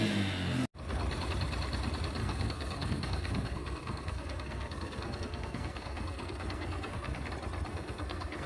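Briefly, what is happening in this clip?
Single-cylinder Honda motorcycle engine running at idle with its clutch cover off, the clutch basket spinning exposed, with a fast, even mechanical clatter. The basket is warped, which the mechanic blames for the clutch grabbing and jerking.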